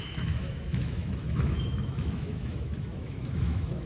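Basketball bouncing on a gym court during play, the impacts echoing in a large hall, with a few brief high squeaks.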